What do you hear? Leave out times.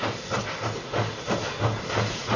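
Boone & Scenic Valley 8419, a Chinese-built JS-class 2-8-2 steam locomotive, sounds its chime whistle in four blasts.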